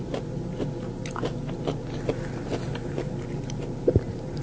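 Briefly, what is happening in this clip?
Close-miked chewing and biting of a sub sandwich and curly fries, with sharp crunchy mouth clicks at irregular intervals.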